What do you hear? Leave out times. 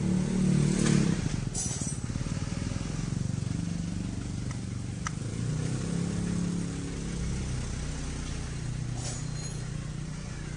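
A motor vehicle engine running close by.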